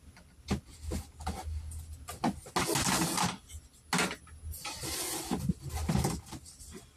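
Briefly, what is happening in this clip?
Makeup palettes being handled and sorted out of a vanity drawer.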